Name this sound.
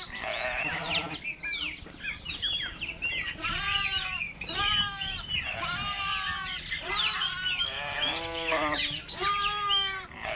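sheep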